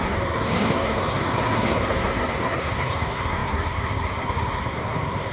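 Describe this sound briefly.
Engine of a two-wheel hand tractor converted into a brush-clearing mower, running steadily.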